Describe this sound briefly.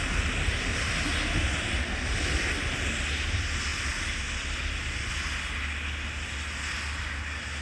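Steady drone of a distant tractor and round baler-wrapper at work, with wind rumbling on the microphone.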